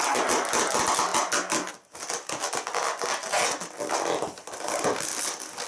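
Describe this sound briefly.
Heart-shaped Mylar foil balloon being squeezed and pressed hard between the hands, its foil skin crinkling and crackling without a break.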